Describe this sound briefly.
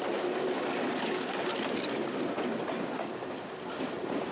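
Passenger train cars rolling past close by, wheels clattering over the rail joints.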